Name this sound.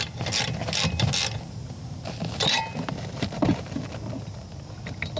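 ratchet wrench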